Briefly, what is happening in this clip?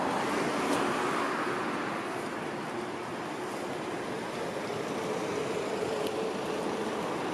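City street ambience.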